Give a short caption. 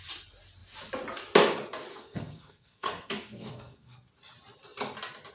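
Irregular knocks and clatter of tools and parts being handled.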